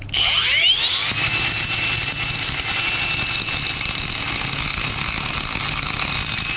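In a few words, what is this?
power tool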